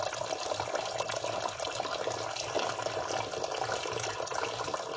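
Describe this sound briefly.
Kitchen tap running a steady stream of water into a stainless steel pot of lamb pieces, splashing as it fills the pot with water for boiling.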